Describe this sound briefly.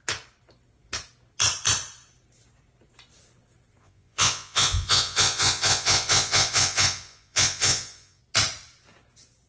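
Rapid tapping of a small hammer driving a roll pin into an AR-15 buffer.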